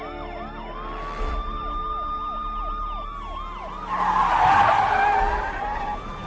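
Several police car sirens wailing and yelping over one another, some sweeping fast and one rising and falling slowly. From about three and a half seconds in, a car's tyres screech loudly for a second and a half as it brakes hard.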